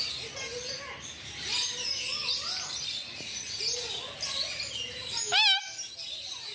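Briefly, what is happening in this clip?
Several birds chirping and calling.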